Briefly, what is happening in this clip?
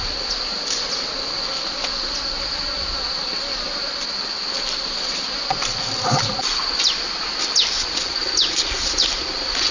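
A steady high-pitched insect drone with runs of quick chirps.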